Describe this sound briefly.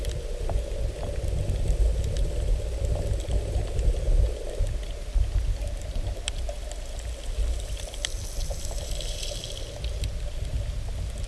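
Underwater ambience picked up through a camera housing.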